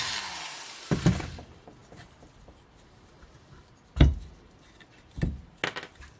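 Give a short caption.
Angle grinder with a disc working the steel head of a sapper ax.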